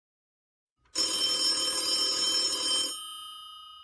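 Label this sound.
telephone bell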